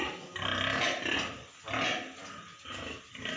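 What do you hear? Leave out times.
Domestic white pigs grunting: short, rough calls that follow one another without a break.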